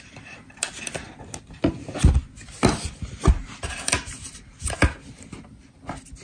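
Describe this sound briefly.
Close handling noise from hands on a small camera and a white cardboard box: irregular rubbing, scraping and clicking.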